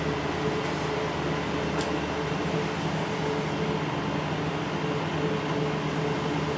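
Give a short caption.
NAW trolleybus's electric drive running on the move, heard from inside the bus.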